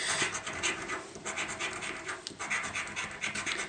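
A coin scratching the coating off a paper scratchcard in a run of short, irregular rasping strokes.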